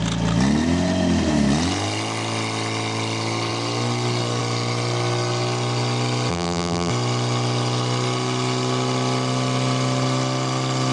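Portable fire pump's engine revving briefly about half a second in, then running steadily at high speed while it drives water through the hoses to the targets, and dropping back to a lower speed near the end.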